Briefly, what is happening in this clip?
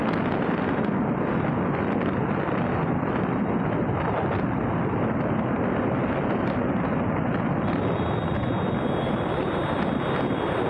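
Wind rushing over the microphone of a phone filmed from a motorcycle at speed, a steady loud noise.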